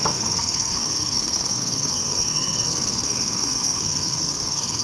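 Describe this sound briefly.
Steady chorus of insects, a continuous high-pitched pulsing trill.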